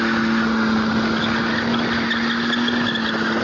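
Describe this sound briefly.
BMW E36 320i's M50B20 two-litre straight-six revved hard and held at high revs in a burnout, the rear tyres spinning and squealing on asphalt.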